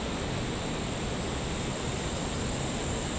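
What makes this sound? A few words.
noise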